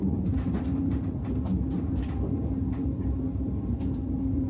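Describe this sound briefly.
Commuter train running, heard from inside the carriage: a steady low rumble of wheels on rail with scattered clicks and rattles.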